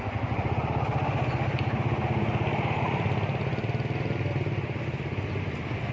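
An engine idling steadily, a low pulsing hum.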